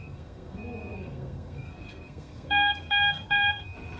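Hospital medical equipment alarm: a steady single-tone beep about once a second, with three louder, lower beeps in quick succession about two-thirds of the way through.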